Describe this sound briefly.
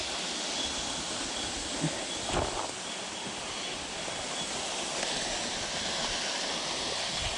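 Waterfall plunging into a rock pool: a steady rush of falling water, with a few brief soft knocks.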